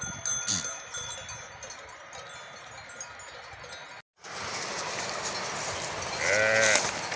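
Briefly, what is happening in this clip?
A flock of sheep and goats on the move, bleating now and then, with bells on the animals ringing and clinking throughout.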